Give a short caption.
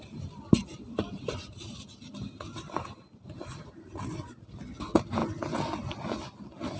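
Hands crumbling a lump of dried cement and sifting dry cement powder through the fingers: a soft gritty rustle and patter of falling powder, with a few sharp cracks as the lump breaks.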